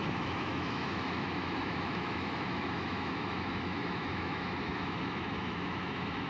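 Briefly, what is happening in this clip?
Yanmar AW70 rice combine harvester running steadily and loud, its diesel engine and machinery under load as it cuts and threshes lodged, fallen rice.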